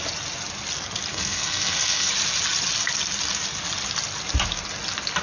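Hot oil sizzling steadily with scattered crackles as shredded-potato bird nests deep-fry in a pan. A single low thump comes about four and a half seconds in.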